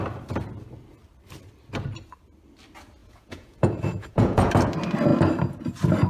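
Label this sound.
hammer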